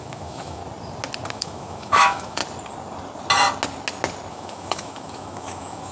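Irregular sharp knocks and clicks of hard objects, a dozen or so, with two brief scraping sounds among them, over a faint steady hiss. A faint thin high tone runs through the second half.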